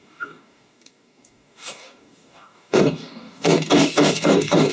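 Yellow mallet striking a metal snap-setting tool on a wooden block: a quick run of sharp hits, about four a second, starting about two and a half seconds in, driving a snap's prongs into the post.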